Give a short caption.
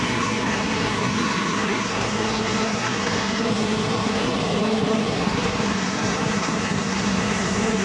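Mini copper wire granulator running steadily: a constant machine hum with a broad whirring hiss over it, shifting slightly in tone a few times.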